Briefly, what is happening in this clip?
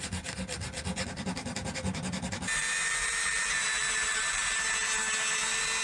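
A small metal part clamped in a bench vise being rubbed down by hand with an abrasive, long stretches of steady scraping strokes broken by short pauses.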